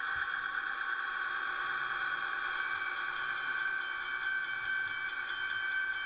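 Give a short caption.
An H0 model O&K diesel locomotive's ESU LokSound 5 FX sound decoder plays a diesel engine sound through its small speaker. The sound is steady and thin.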